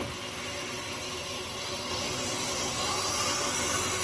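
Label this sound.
water pipes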